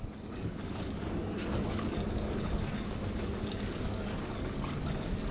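Boat motor running steadily as a low hum, growing gradually louder.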